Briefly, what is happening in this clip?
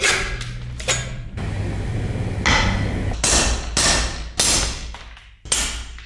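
Small hacksaw sawing through the plastic handle and pins of a rusty hunting knife clamped in a vise, in runs of quick back-and-forth strokes broken by short pauses.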